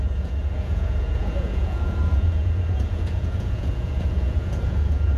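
Steady low rumble of a bus running, heard from inside the passenger cabin, with a faint steady high whine over it.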